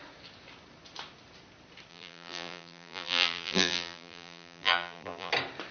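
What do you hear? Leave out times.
Irregular metallic clinks, taps and rattles of small hardware being handled as a bolt and nut are fitted to fasten a portable generator's steel handle frame.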